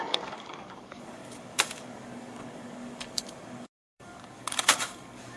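Handling noise: scattered sharp clicks and knocks from a plastic shopping basket and the camera being jostled while walking, over a steady faint hum. The sound drops out briefly about four seconds in, and a quick run of clicks follows near the end.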